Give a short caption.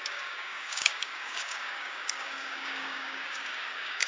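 Hand-held bypass pruning shears snipping thin pomegranate branches: several sharp snips.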